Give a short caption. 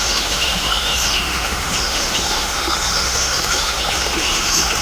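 Many small songbirds chirping and trilling rapidly over the steady rush of flowing water.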